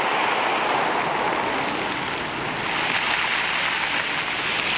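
Waves breaking and washing up a shingle beach, a steady rush of surf that swells louder about three seconds in.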